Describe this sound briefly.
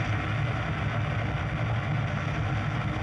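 Rocket engines at launch from a film soundtrack, played through a KEF Q250c center-channel speaker on its own: a loud, steady, dense roar with a heavy low rumble.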